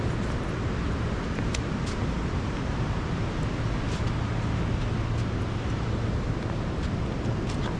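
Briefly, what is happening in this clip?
Steady rushing of a shallow river running over rocks and rapids, with a low rumble that swells and eases several times.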